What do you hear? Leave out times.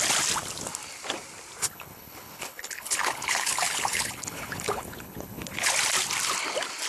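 A hooked fish thrashing at the water's surface beside a kayak, splashing in three bursts.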